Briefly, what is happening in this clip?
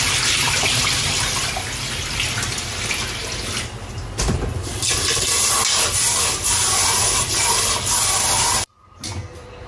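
Tap water running and splashing into a kitchen sink.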